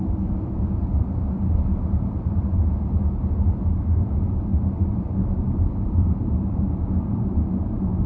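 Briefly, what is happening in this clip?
Car cabin noise while driving: a steady low rumble of tyres and engine on the road.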